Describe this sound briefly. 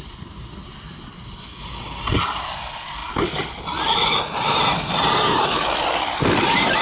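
Traxxas XRT electric RC monster truck driving on rough ground. Its brushless motor whines, rising and falling with the throttle, over tyre and drivetrain rumble.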